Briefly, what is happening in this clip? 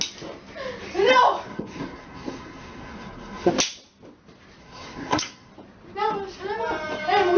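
Mini hockey play on a carpeted floor: a handful of sharp knocks from plastic sticks and ball, with bursts of children's shouting between them.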